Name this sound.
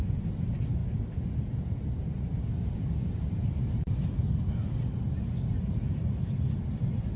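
wind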